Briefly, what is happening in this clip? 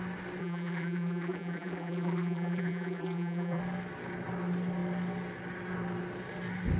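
Hand-held immersion blender running steadily in a steel pot of cooked zucchini soup, puréeing it.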